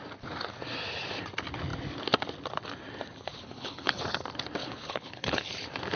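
A flat plastic Golden Spray sprinkler hose rustling and crackling as it is unrolled and dragged across dry tilled soil, with footsteps on the soil. Irregular small clicks and crinkles throughout, no steady tone.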